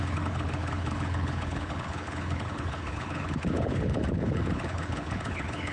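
An engine idling steadily with a low hum, and a short burst of clattering knocks about three and a half seconds in.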